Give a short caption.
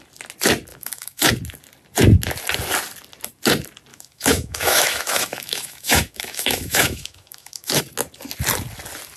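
Hands squeezing and kneading a large mass of thick slime.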